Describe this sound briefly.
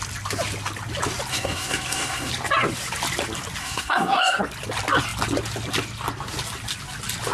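A pug splashing through shallow water in a paddling pool while making noise at a shark toy. A few short, sharp sounds stand out.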